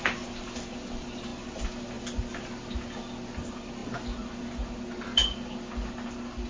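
A metal spoon clicking and clinking irregularly against a frying pan while fried banga mary fish pieces are lifted out, with one sharper ringing clink near the end, over a steady low hum.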